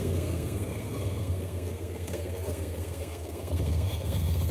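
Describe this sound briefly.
Honda NC750X parallel-twin engine running under a rider on a sandy dirt track.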